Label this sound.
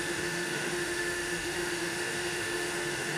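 stand mixer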